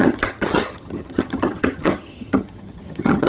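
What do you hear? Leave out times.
Hands pulling plastic packaging clips out of a cardboard toy-box insert: crinkling and rustling broken by many sharp clicks.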